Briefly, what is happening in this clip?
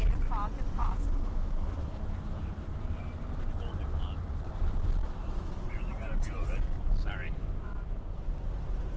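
Steady low road and engine rumble inside the cabin of a vehicle moving at highway speed, with indistinct voices heard at times over it.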